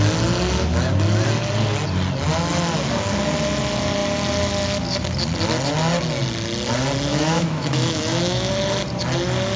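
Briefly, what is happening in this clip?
Several demolition derby car engines revving up and down at once, the pitch of each rising and falling again and again, with scattered crunching metal impacts as the cars ram each other.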